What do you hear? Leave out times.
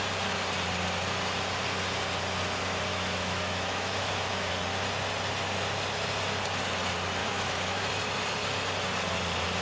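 Vermeer SC352 stump grinder running steadily, its spinning cutter wheel grinding a stump down into wood chips. A constant engine note sits under a wide, even rush of noise.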